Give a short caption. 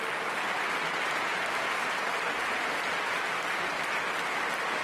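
Large concert-hall audience applauding steadily, with no let-up.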